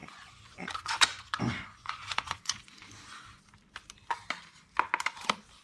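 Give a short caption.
Scattered plastic clicks, knocks and rattles of a pistol-grip RC transmitter being handled and turned over in the hands, with a few short low vocal grunts between them.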